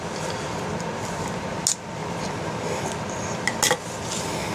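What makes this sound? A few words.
pliers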